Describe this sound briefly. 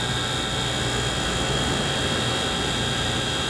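Tool and cutter grinder running, its cutting disc grinding through a spinning rod of semi-fired alumina bisque ceramic: a steady high whine over a grinding hiss.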